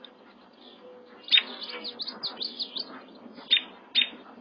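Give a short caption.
Sandhill crane chicks peeping.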